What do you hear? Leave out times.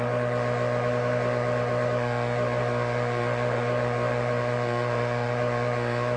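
Pump engine running at a constant speed with a steady, even drone, drawing water through a suction hose and a floating strainer.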